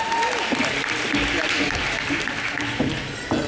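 Light applause in a large hall: one pair of hands clapping steadily, about three claps a second, over a faint background of audience murmur, then dying away.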